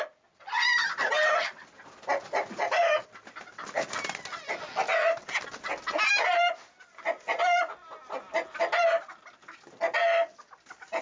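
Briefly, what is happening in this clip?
Chickens giving loud distress squawks over and over as they are grabbed by hand and caged.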